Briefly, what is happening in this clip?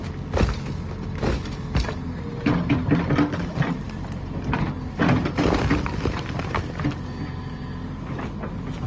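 A JCB 3DX Plus backhoe loader's diesel engine works steadily while its bucket pushes down an old brick wall, with repeated crashes and clatter of falling bricks and rubble.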